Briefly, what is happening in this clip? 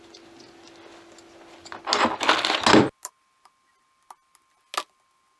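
Hands handling the wires and plastic connector of a washing machine motor's tacho sensor.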